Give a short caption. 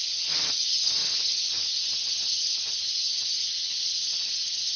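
Mixed summer chorus of Japanese cicadas, black giant cicada, large brown cicada, Kaempfer cicada and Minmin cicada among them, buzzing and droning together in a steady, loud, high-pitched wall of sound with a fine rapid pulse.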